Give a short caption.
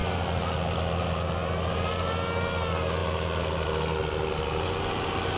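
John Deere farm tractor's diesel engine pulling a weight-transfer sled.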